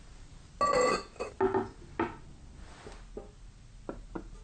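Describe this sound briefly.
Ceramic tea utensils being handled and set down.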